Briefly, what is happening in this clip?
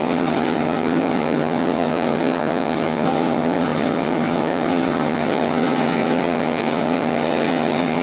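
Cabin sound of a London Underground S Stock train running between stations: a steady rumble of wheels on rail.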